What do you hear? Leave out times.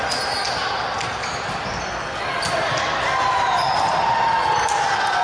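Many overlapping voices talking and calling across a large, echoing gym, with scattered sharp slaps and thuds of volleyballs being hit and bouncing on the hardwood floor.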